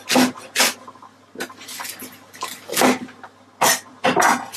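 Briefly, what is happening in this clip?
Chef's knife slicing a head of white cabbage into thin shreds on a wooden cutting board.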